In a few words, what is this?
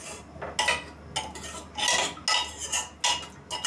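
spoon stirring pot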